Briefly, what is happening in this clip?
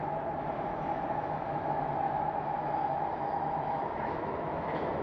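Vagonmash S81 metro train with DK-117 traction motors running through the tunnel, heard from inside the passenger car: a steady loud rumble with a constant whine.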